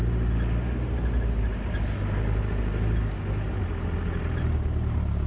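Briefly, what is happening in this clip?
Open safari game-viewing vehicle driving on a dirt track.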